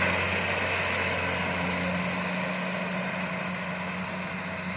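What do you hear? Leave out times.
Kubota DC-70 rice combine harvester running as it cuts and threshes rice.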